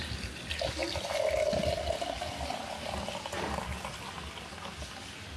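Liquid pouring for a couple of seconds, starting about half a second in, with a light knock just before.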